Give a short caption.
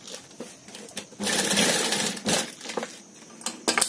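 Industrial sewing machine stitching a zipper onto a fabric panel, running in stop-start spurts.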